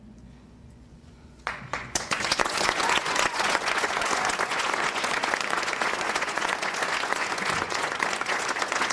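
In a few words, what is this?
audience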